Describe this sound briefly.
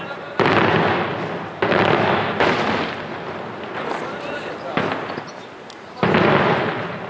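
Daytime aerial fireworks.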